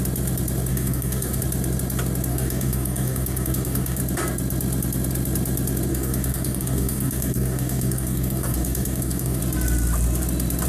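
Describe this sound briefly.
Engine idling steadily on a homemade firewood processor between cuts, with the mounted chainsaw not cutting.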